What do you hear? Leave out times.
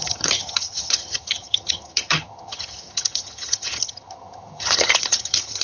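Plastic bag full of slime being squeezed and handled.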